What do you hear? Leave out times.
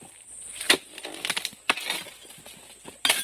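Irregular sharp cracks and chops of an oil palm harvester's long-poled sickle cutting through palm fronds and bunch stalks.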